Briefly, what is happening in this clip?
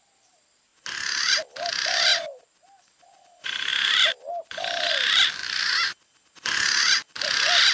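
A bird-lure recording of spotted doves cooing, answered by green pigeon calls, over a dense chirping of other birds.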